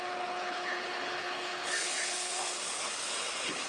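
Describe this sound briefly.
Westinghouse R68 subway car running, heard from inside the car: a steady rumble and rush of wheels on track.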